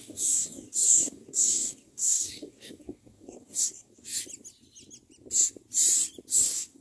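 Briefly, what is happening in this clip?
Common myna nestlings begging for food.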